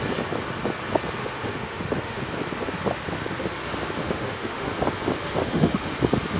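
Wind buffeting the microphone of a moving vehicle, a steady rushing noise broken by irregular low thumps, with the vehicle's running underneath.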